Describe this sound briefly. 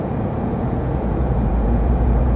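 Cabin noise of an N700-series Shinkansen running slowly alongside a station platform.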